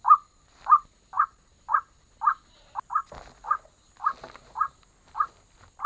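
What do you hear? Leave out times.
White-breasted waterhen calling.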